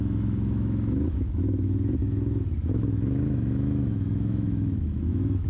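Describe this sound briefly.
ATV engine running while riding, its revs rising and falling with the throttle.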